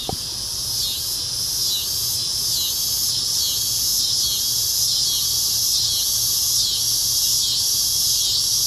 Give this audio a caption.
Cicadas in Kansas USA